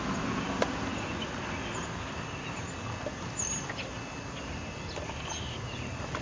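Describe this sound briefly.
Outdoor ambience: a steady low rumble with a few small birds giving short, high chirps now and then.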